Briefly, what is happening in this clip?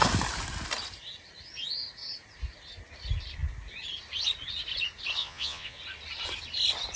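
Outdoor sound.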